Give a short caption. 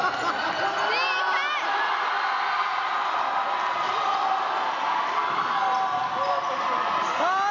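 Basketball game on a wooden gym court: a ball bouncing under steady chatter from players and spectators.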